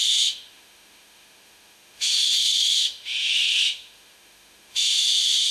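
Andaman masked owl giving harsh, hiss-like screeches: four calls each under a second long, the second and third almost back to back.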